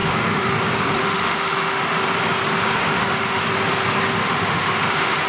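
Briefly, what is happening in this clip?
FMWorld WD102PRO rice combine harvester running steadily while harvesting, its engine and cutting and threshing machinery making an even, dense mechanical noise.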